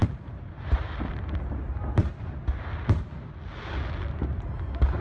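Fireworks display: aerial shells bursting in a string of about six sharp bangs at uneven gaps, over a continuous rush of noise between them.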